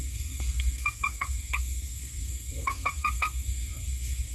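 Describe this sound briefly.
A frog calling at night.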